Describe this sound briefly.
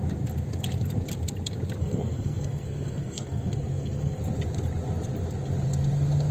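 Car engine and road noise heard from inside the cabin while driving: a steady low rumble, with the engine hum shifting pitch now and then. Faint light rattles or ticks sound over it.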